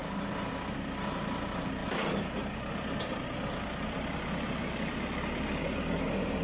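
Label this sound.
backhoe loader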